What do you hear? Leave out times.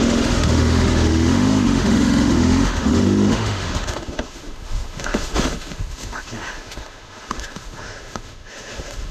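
Enduro dirt bike engine being revved hard up a steep climb, its pitch rising and falling with the throttle.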